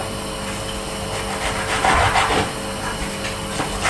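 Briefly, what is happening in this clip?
Chef's knife cutting through a tomato and knocking on a plastic cutting board: faint, irregular soft chops.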